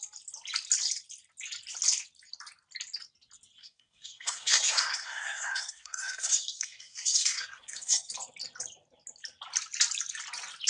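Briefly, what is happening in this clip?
Water splashing and trickling into a stainless steel bowl as a baby monkey is washed by hand, in irregular bursts with short pauses between.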